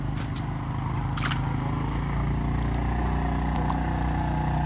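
A motor engine running steadily with a low drone that shifts pitch about three seconds in, with a few short sharp clicks on top, one about one and a half seconds in.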